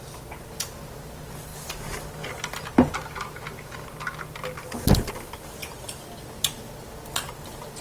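Scattered sharp clicks and knocks of a drinking tumbler and fork being handled at a table. The loudest is a single knock about four and a half seconds in.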